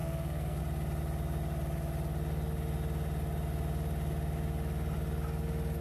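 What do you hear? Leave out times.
Truck's diesel engine running steadily to power a loader crane's hydraulics, with whining tones over it that shift as the crane moves.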